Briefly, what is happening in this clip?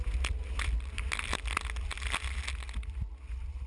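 Wind buffeting an action camera's microphone mounted on a windsurf boom, with water splashing and slapping against the board as it skims the chop in irregular bursts. The sound fades down gradually.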